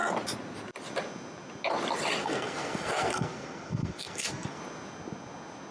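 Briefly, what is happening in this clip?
Hands handling a plastic seat-console base frame and its upholstery cover.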